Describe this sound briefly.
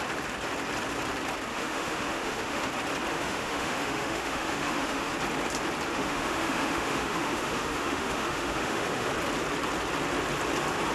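Rain falling steadily and evenly, a constant hiss of many drops with no thunder.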